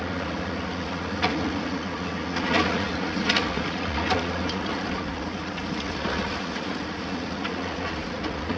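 Heavy diesel excavators running steadily with a constant low engine hum. A few sharp knocks and clacks of concrete rubble and steel come between about one and four seconds in as the demolition grab handles debris.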